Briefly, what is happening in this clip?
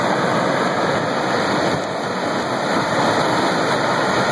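Ocean surf breaking and washing in over rock and sand in the shallows: a steady rush of water, with a few brief dips in level.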